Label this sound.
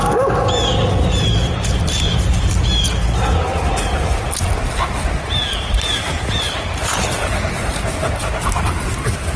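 puppy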